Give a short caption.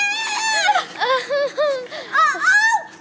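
A girl singing wordless, very high notes in a shrill, wavering voice, sliding up and down.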